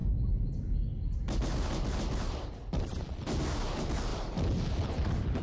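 Battle soundtrack: rapid machine-gun and rifle fire over a low rumble, easing briefly about three seconds in.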